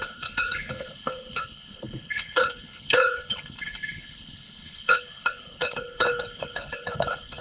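A metal utensil clinking and knocking irregularly against a metal cooking pot over a campfire, each strike ringing briefly; the loudest knocks come about a third of the way in. A steady high insect drone runs underneath.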